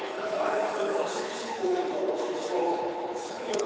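Men shouting and cheering in celebration of a big hammer throw, several voices held and overlapping. Two quick clicks come near the end.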